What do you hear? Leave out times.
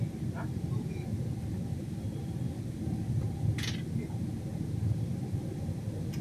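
Jet airliner cabin noise during the climb after take-off: a steady low engine and airflow roar, with a few faint clicks.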